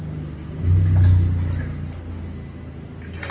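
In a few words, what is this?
pouring water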